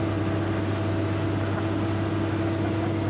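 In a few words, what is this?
diesel engine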